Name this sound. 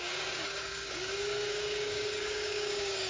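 toy excavator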